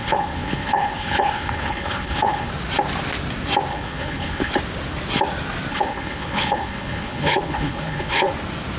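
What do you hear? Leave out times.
A cleaver chopping on a wooden chopping block.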